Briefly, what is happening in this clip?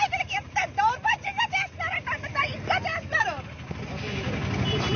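Women's voices talking inside a vehicle, over the rumble of its engine and road noise.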